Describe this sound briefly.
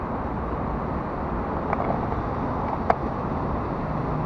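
Steady mechanical rumble of a moving escalator ridden upward, with a couple of light clicks.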